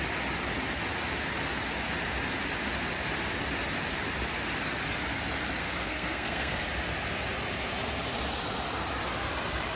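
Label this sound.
stream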